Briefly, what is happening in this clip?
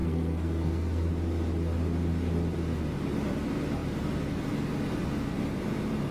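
Piper PA-38 Tomahawk's four-cylinder Lycoming engine and propeller droning steadily, heard inside the cabin, its tone stepping abruptly between levels a few times.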